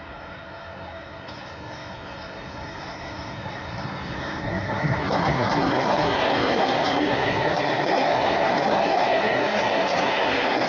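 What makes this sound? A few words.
passenger train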